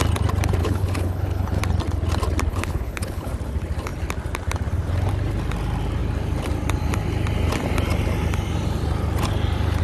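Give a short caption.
A vehicle travelling along a bumpy unpaved dirt road: a steady low engine drone and road rumble with wind rush, broken by many short knocks and rattles from the bumps.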